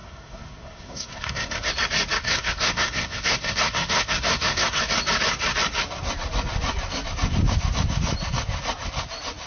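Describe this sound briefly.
Food being grated on a stainless-steel box grater.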